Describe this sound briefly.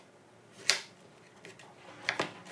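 Chef's knife cutting raw potato and zucchini on a plastic cutting board, faint.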